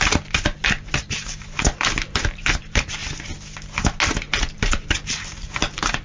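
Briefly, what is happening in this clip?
A deck of oracle cards shuffled by hand: a quick, irregular run of soft card clicks and slaps.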